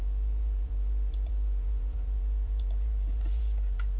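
A few faint, sharp computer mouse clicks, spread across a few seconds, over a steady low electrical hum.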